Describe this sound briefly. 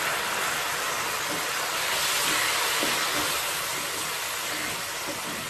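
Onion and spice masala sizzling in hot oil in a kadai.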